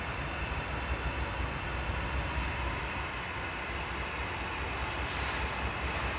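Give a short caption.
Norfolk Southern diesel freight locomotives running as their train rolls past, with the rumble of the cars on the rails.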